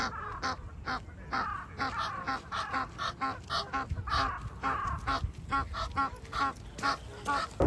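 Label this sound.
goose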